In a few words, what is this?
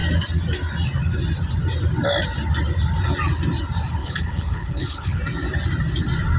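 vehicle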